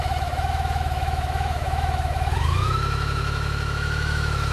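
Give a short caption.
BMW K75S motorcycle's three-cylinder engine running at idle.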